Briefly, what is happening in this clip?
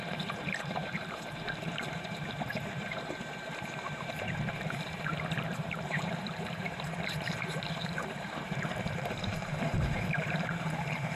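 Underwater bubbling and gurgling around a diver.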